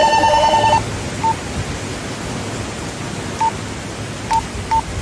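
Handheld two-way radio (walkie-talkie) sounding its call alert: a rapid warbling two-tone trill that stops about half a second in. Four short single beeps follow, over a faint hiss.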